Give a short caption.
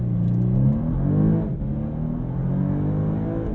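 2022 Bentley Flying Spur Hybrid's 2.9-litre twin-turbocharged V6 pulling at full throttle from a standstill in Sport mode, heard from inside the cabin.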